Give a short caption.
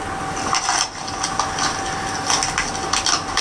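Light, irregular clicks and crinkles of a parcel being unwrapped and its packaging handled, coming in small clusters.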